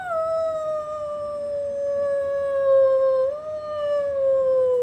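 Lakeland terrier howling one long, slowly falling note, with a small lift in pitch about three and a half seconds in.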